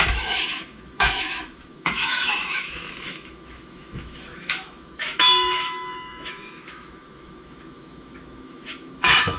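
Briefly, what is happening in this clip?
Chef's knife knocking and scraping on a wooden cutting board as chopped garlic is gathered up, in irregular short strokes.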